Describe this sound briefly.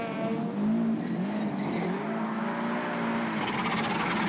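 Rally car engines driven hard on a dirt track, revving up and down repeatedly as the cars accelerate and lift through the corners, one car after another.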